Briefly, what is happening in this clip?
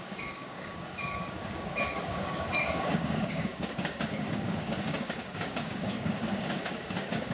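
Metra commuter train of bilevel coaches passing close on the near track, its wheels clattering over the rails, while an autorack freight train rolls on alongside.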